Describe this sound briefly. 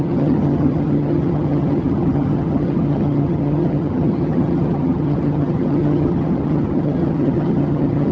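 Cabin noise of a Boeing 737-500 in flight: the steady roar of its CFM56 turbofan engines and the airflow over the fuselage, with a constant hum and a faint high whine.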